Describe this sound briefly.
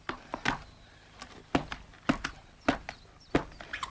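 A dozen or so sharp knocks and thumps at uneven intervals.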